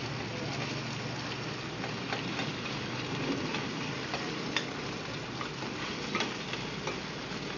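Cubes of bột chiên (rice flour cake) sizzling steadily on a large flat pan. Metal spoons scrape and clack against the pan every so often as the cubes are stirred and turned.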